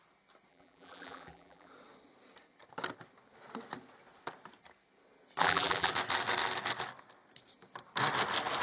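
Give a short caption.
Hornby 'Smokey Joe' 0-4-0 model locomotive hauling 16 coaches, its load limit: a small electric motor whirring and wheels running on the rails.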